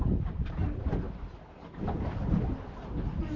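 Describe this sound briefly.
Wind buffeting the microphone and water slapping against a small boat's hull, with uneven knocks and rattles, while a fishing reel is wound in against a hooked fish.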